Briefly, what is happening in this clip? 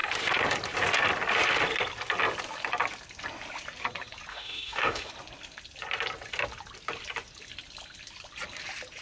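Water pouring and trickling.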